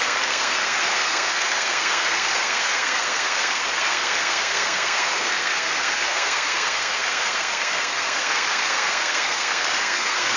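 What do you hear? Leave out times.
A concert hall audience applauding.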